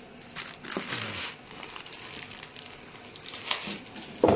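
Plastic packaging crinkling and rustling as it is handled, in several short bursts, with a louder bump near the end.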